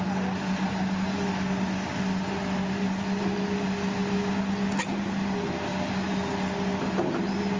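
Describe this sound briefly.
Hitachi ZX200 excavator's diesel engine running steadily under hydraulic load as the boom and bucket push over a tree.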